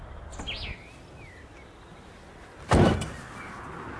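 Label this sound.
car door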